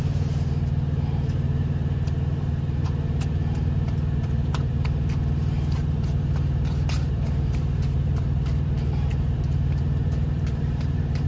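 Steady low hum of an idling truck diesel engine, heard from inside the cab, with light scattered clicks and scrapes of a fork mashing potatoes in an aluminium foil pan.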